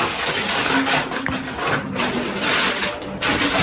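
Cardboard and plastic packaging rustling and scraping as it is handled, in a series of irregular short rustles.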